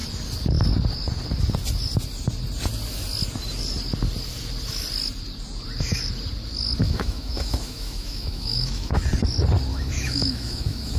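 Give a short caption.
Insects shrilling steadily at a high pitch, pulsing at a regular beat, over a low rumble. A handful of sharp knocks stand out as the loudest sounds.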